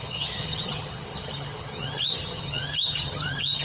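Wild birds singing: a fast, high trill falling in pitch near the start, then a run of short rising chirps about every half second in the second half.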